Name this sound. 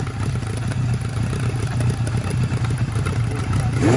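motorcycle engine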